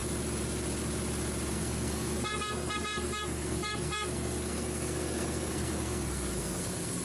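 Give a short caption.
Dodge Ram pickup's V8 engine running steadily just after starting, now firing on new spark plugs in place of gas-soaked ones.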